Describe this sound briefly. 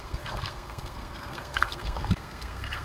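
Shallow river water splashing in irregular bursts as hands grab fish and lift them out, over a low wind rumble on the microphone.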